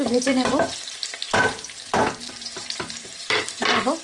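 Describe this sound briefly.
Chopped garlic frying in hot oil in an aluminium pan while sliced onions and green chillies are tipped in off a wooden cutting board.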